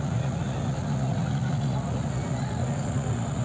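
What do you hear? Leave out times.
Mahindra 575 and New Holland 3630 tractors' diesel engines running hard and steady under load as they pull against each other.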